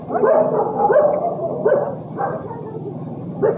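A dog barking: about five short barks, spaced under a second apart, with a longer pause before the last one near the end.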